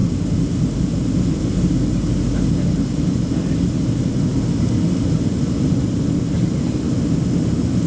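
Steady low rumble of a Boeing 737-800 in flight, heard inside the passenger cabin over the wing: the CFM56-7B turbofan engines and the rush of air past the fuselage.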